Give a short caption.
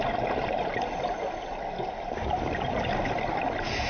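Scuba diver's breathing heard underwater through a camera housing: muffled bubbling and gurgling of exhaled air from the regulator.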